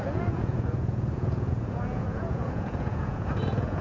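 Many motorbike engines idling together in a packed crowd of waiting riders, a steady low rumble, with people chattering over it.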